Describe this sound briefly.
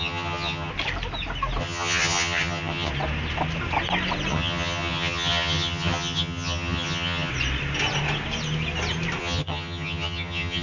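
Flock of two-week-old chicks cheeping continually in many short high peeps, with hens clucking lower among them. A few sharp knocks sound over it.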